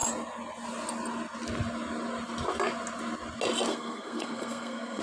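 A few sharp clinks of a spoon against a glass bowl while spices are being added, the loudest about three seconds in, over a steady low hum.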